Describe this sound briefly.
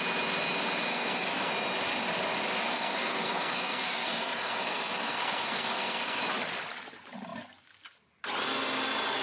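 Power drill driving a homemade jet-drive pump: a high, steady whine over the rush of the water jet.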